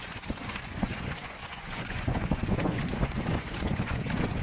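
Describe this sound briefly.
Wind buffeting the microphone on a tuna fishing boat under way at sea, with a low rumble and scattered short knocks and slaps.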